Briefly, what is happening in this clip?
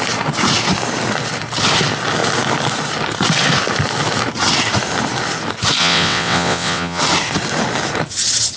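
Hands squeezing and crushing clumps of packed baking soda powder: a soft, continuous crunching and squishing.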